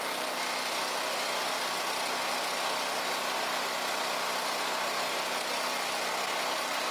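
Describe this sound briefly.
Nagano NG3100 petrol generator running steadily under load, powering an electric string trimmer.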